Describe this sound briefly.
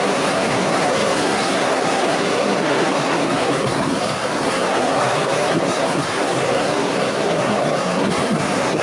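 Strong wind blowing across a ship's open deck over a rough, whitecapped sea: a loud, steady rush of noise that hardly varies.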